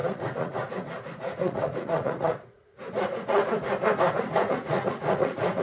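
Hand saw cutting a softwood board in a saw guide, with rapid back-and-forth strokes. The strokes stop for a moment about two and a half seconds in, then start again.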